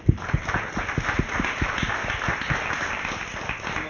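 Theatre audience applauding, a sudden start of many hands clapping that thins out toward the end.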